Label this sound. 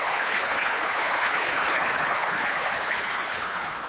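audience applause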